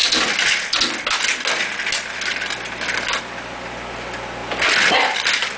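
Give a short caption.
A small dog barking and whimpering in short, excited bursts at a squirrel on the far side of a glass door, with vertical window blinds clattering as it pushes in among them.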